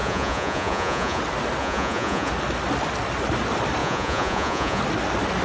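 Shallow river water rushing steadily over a riffle.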